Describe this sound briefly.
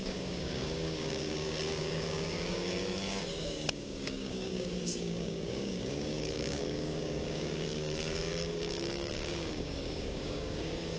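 Onboard sound of a CG 300-class race motorcycle's engine running hard at high revs, its pitch falling and climbing again several times through the lap, with wind rushing past the camera.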